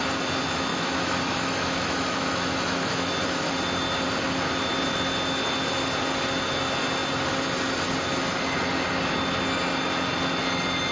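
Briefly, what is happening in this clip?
Heavy industrial machinery running steadily: an even rush of noise with several steady humming and whining tones. It comes from a hot-coiling machine winding a red-hot steel bar into a large coil spring on its rotating mandrel.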